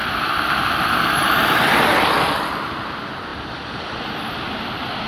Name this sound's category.
Soundscapes > Urban